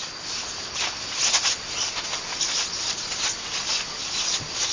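Dogs' paws scuffling and rustling on a nylon tent groundsheet as they move about, in irregular soft swishes.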